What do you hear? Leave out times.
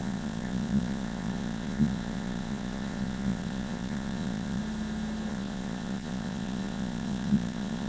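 Steady electrical hum on the audio track, with light hiss and occasional short clicks scattered through. No bells are ringing.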